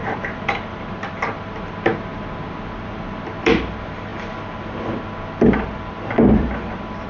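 Light clicks, then five sharp wooden knocks at irregular spacing, the loudest about six seconds in, as the plywood clamp block of a jigsaw cutting jig is worked by hand: its plastic star knob turned and its toggle latch handled.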